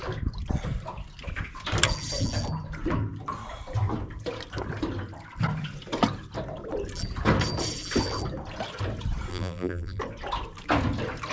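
Water sloshing and slapping around a small fishing boat, with an uneven low rumble throughout. Two short, high hissing bursts come about two and seven and a half seconds in.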